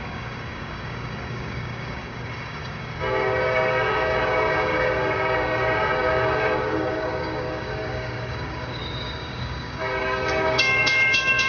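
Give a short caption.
CSX diesel freight locomotive approaching with its horn sounding a chord in long blasts.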